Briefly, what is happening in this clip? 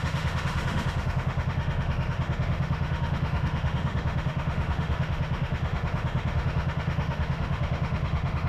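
The engine of a motorized outrigger boat (bangka) running steadily under way, a constant low drone.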